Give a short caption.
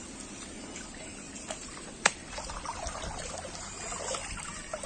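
Shallow water trickling through a narrow cut in a mud dam into a fish trap, with faint small splashes of hands working in the water.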